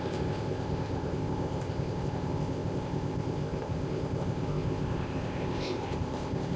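Bus engine and drivetrain running, heard from inside the passenger cabin of a low-floor midibus (KL6850A2): a steady low hum with a faint steady whine over it. A brief hiss comes about five and a half seconds in.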